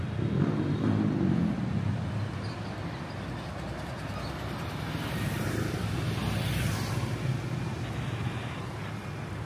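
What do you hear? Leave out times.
Road traffic.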